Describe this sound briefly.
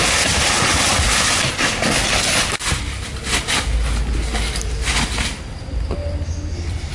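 Dry fallen leaves crackling and rustling under bare feet and a prodding stick.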